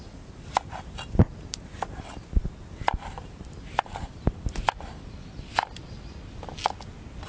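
Knife chopping down onto a board, a string of irregular sharp knocks about half a second to a second apart.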